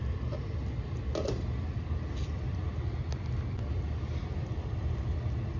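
A steady low rumble, with one sharp clack about one and a half seconds in.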